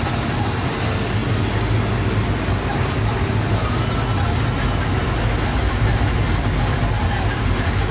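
Steady engine and road noise of a moving bus heard from on board: a low, even rumble under a broad hiss of tyres and wind.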